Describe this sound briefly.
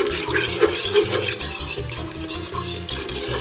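A spoon stirring a thin milky liquid in a stainless steel mixing bowl: the liquid swishes, and the spoon repeatedly scrapes and clinks lightly against the steel.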